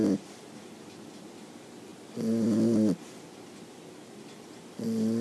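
Boxer puppy snoring, heard up close: three rhythmic snores about two and a half seconds apart, each a short buzzy, wavering tone, the first already under way at the start and the last near the end.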